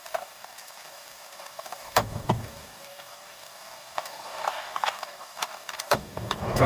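Scattered knocks and clicks of someone climbing out of an SUV's cargo area and moving around the vehicle, over a steady hiss, with a louder run of knocks near the end.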